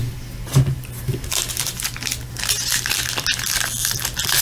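Trading card pack wrapper crinkling as it is handled and torn open, with a sharper tearing burst near the end. A couple of soft knocks come in the first second as the pack is picked up.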